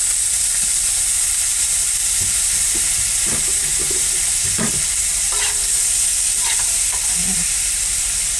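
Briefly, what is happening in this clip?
Mixed vegetables sizzling in hot oil in a wok.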